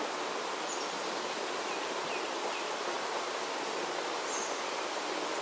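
Steady outdoor background hiss with a few faint, short bird chirps, three of them in quick succession about one and a half seconds in.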